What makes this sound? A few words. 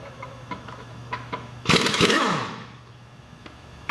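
impact wrench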